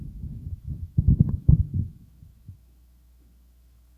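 Microphone handling noise: dull thumps and rubbing as a handheld microphone is gripped and moved in its stand clip, a sharp bump at the start and a second cluster of knocks about a second in, then quiet.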